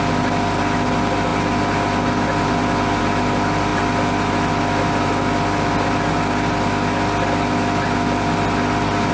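A steady machine hum with several held tones over a constant hiss, unchanging throughout.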